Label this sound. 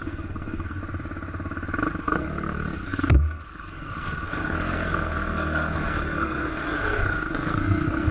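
dirt bike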